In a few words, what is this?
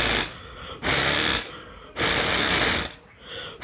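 pinwheel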